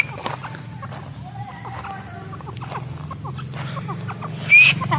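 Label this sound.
francolin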